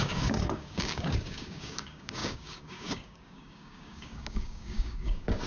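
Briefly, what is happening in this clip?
Footsteps with rubbing and knocking handling noise as small parts are carried.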